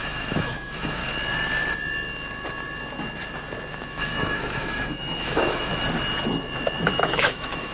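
Black rotary-dial desk telephone ringing in two long bursts with a short pause between. Near the end there is a clatter as the receiver is lifted.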